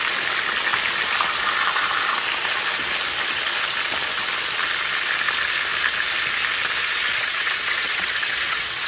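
Salted tilapia pieces frying in hot oil in a pan: a steady, dense crackling sizzle.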